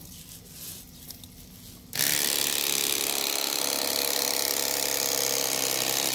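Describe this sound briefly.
Electric fillet knife buzzing as its serrated reciprocating blades cut through a walleye. It is switched on and off repeatedly: a few short bursts.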